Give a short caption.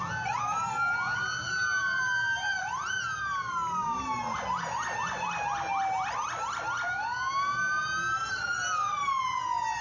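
Several emergency-vehicle sirens sounding at once: slow rising-and-falling wails overlapping with stretches of fast yelping.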